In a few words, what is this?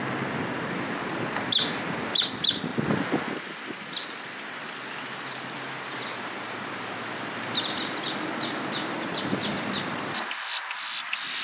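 bird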